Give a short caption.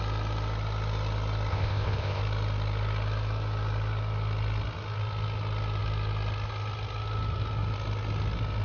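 Agri King 50 hp tractor's diesel engine running steadily under load as it pulls a mouldboard plough through the field.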